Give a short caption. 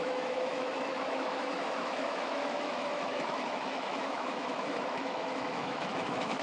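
Electric traction motor of a 5-inch-gauge battery-electric model Class 03 locomotive whining over the noise of its wheels running on the rails.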